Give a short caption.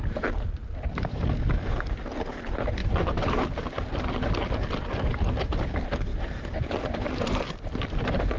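Mountain bike descending fast down a steep dirt singletrack: a continuous rough rumble of knobby tyres over dirt and grass, with frequent rattles and knocks from the bike over bumps.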